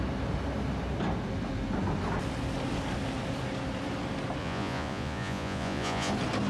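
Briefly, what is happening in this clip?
Kobelco SK200 hydraulic excavators' diesel engines running steadily while they dig into a sand and rock cliff face.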